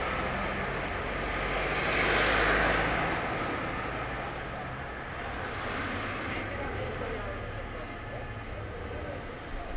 Binckhorst Mapping Project: Komeetweg. 12-02-2011/16:15h - Binckhorst Mapping Project: Komeetweg
Binckhorst Mapping Project: Komeetweg
2 December, 16:15